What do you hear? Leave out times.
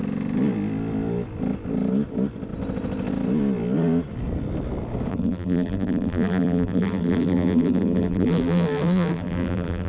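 KTM SX 125 two-stroke single-cylinder motocross engine revving up and down while being ridden, its pitch rising and falling again and again.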